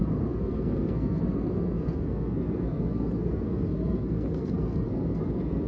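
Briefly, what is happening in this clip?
Jet airliner cabin noise at cruise, heard from a window seat: a steady, unbroken low rumble and rush of engines and airflow.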